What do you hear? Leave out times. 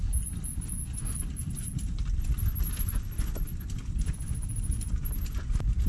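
Mountain bike rattling and clattering over a rough, rutted dirt trail, with tyres on dirt and wind rumbling on the camera microphone.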